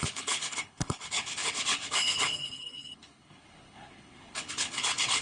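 White pumpkin (ash gourd) being grated on a stainless steel hand grater: quick, repeated rasping strokes that pause for about a second midway, then resume. Two sharp clicks come about half a second in, and a short high ringing tone follows near the middle.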